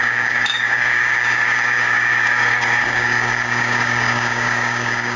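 Grizzly mill-drill running steadily, a low hum with a high whine from its head, as its twist drill bit feeds down into a metal plate clamped in the vise to drill a hole.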